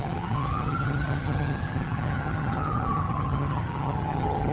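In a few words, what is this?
fire engine siren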